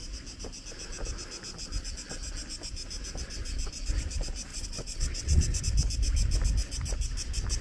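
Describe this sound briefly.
Cicadas buzzing.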